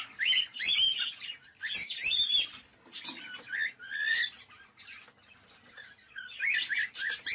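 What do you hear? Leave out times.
Cockatiels chattering and calling: bouts of rapid, high-pitched warbling and chirping notes broken by brief pauses.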